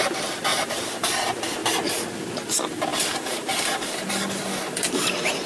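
Felt-tip marker drawing on paper: a run of short, faint scratching strokes at an uneven pace.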